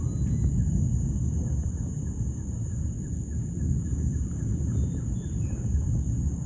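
Low, continuous rumble of distant thunder rolling on, over a steady high-pitched drone of night insects.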